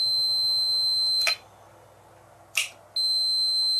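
Multimeter continuity beeper sounding a steady high beep while the electromagnetic battery disconnect switch is latched on, showing its solenoid has closed and shorted the main terminals. The switch is clicked on and off twice: the beep lasts about a second and a half, stops with a click, then starts again with a click about three seconds in and runs for about another second and a half.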